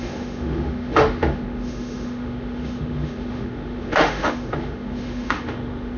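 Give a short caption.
Metal tongs clacking and raw chicken drumsticks being set down in metal baking pans: a series of separate sharp clicks and knocks.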